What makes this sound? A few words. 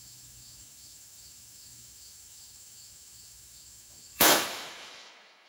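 rifle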